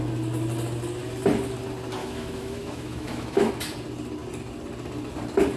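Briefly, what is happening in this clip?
Linear LDCO850 chain-drive garage door opener running as it raises the door: a steady motor hum and whine.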